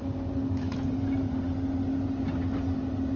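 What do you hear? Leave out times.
Hyundai 220-class crawler excavator's diesel engine and hydraulics running steadily under load with a constant hum while the bucket digs into a dirt hillside.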